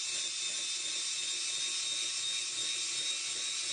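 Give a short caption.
Electric stick blender running steadily with a high motor whine as it mixes muffin batter in a plastic bowl.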